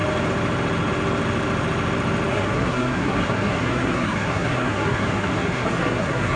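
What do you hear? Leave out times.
Heavy machinery engine running steadily.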